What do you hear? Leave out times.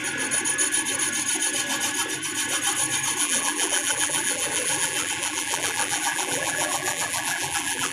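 Boring machine running, its cutter boring metal with a steady scraping, rasping sound and a steady high tone.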